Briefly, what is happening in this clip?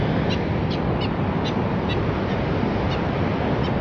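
Steady rushing noise of the Zambezi's whitewater in the gorge below the bridge.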